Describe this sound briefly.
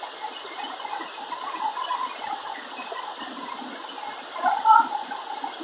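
Falling water rushing steadily.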